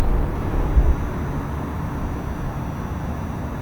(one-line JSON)
{"title": "S Alabama St, Indianapolis, IN, USA - Eastbound CSX Freight Train in downtown Indianapolis", "date": "2019-04-22 21:29:00", "description": "A CXS Freight Train Eastbound out of downtown Indianapolis. No horn because that section of track going through downtown is elevated. The trains have to slow to a crawl coming through downtown. Record on April 22, 2019 at 9:29 pm. Recorded with Sony ICD-SX712 using the recorder’s onboard mics.", "latitude": "39.76", "longitude": "-86.15", "altitude": "221", "timezone": "America/Indiana/Indianapolis"}